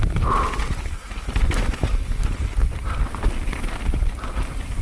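Mountain bike hammering down a rough trail at speed: a constant clatter of knocks and rattles as the wheels hit roots and rocks, over a heavy wind rumble on the rider's camera microphone.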